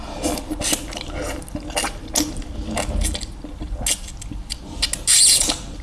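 Close-miked mouth sounds of someone eating ramen noodles: wet chewing and smacking clicks, with a short hissing slurp near the end.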